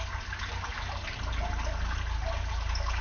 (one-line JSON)
{"title": "Leliūnų, Lithuania, on old dam", "date": "2015-08-20 16:15:00", "description": "soundscape from the edge of old soviet dam", "latitude": "55.48", "longitude": "25.40", "altitude": "155", "timezone": "Europe/Vilnius"}